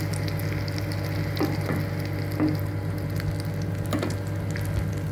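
Egg and sweet potato leaf omelette frying in a pan, sizzling steadily with a few sharp clicks and pops scattered through.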